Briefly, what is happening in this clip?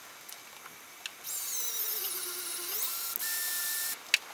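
Power drill boring 2.5 mm pilot holes in a metal carriage plate, ready for an M3 tap.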